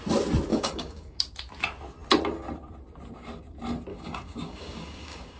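Scattered knocks and clinks of tools and pipe fittings being handled at a water heater's gas valve, the loudest knock about halfway through.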